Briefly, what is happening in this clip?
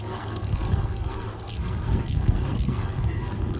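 Spinning reel being cranked to retrieve line.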